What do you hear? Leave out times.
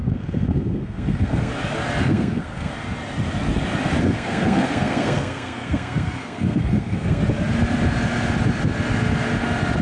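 Land Rover Discovery 3 driving through deep mud, its engine running under load as the tyres churn through the bog.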